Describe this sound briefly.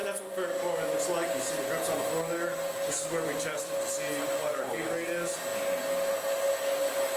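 Steady machinery hum of water-treatment plant equipment, two even tones held throughout, with indistinct voices of people talking over it.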